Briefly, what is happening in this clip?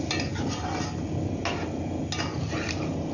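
A metal spoon stirring a watery potato-and-meat curry in a metal cooking pot, clicking against the pot a few times, over a steady low hum.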